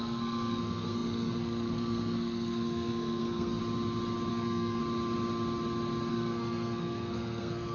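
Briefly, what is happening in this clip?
Hydraulic power unit of a scrap iron baler running: the electric motor and hydraulic pump give a steady hum with a whine of several held tones on top.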